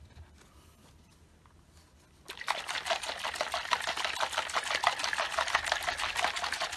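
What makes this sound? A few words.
liquid in bottle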